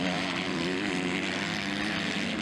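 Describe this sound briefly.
MX2-class motocross bike engines revving hard, their pitch rising and falling with each gear change and throttle blip.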